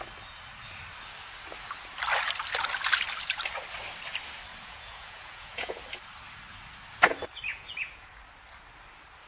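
Water splashing, trickling and dripping in a basin as food is rinsed by hand. A burst of splashing comes about two seconds in, and there is a single sharp knock about seven seconds in.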